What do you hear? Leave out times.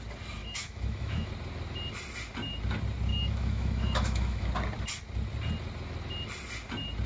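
Heavy diesel earthmoving machinery running loud and steady under load, with a reversing alarm beeping.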